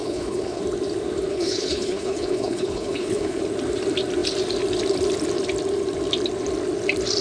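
Marinated chicken pieces deep-frying in hot oil in an iron kadai: a steady bubbling sizzle with scattered crackles and pops as more pieces go into the oil.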